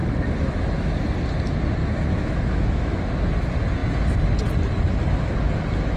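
Steady low rumble of wind on the microphone over general outdoor riverside background noise, with no distinct engine sound.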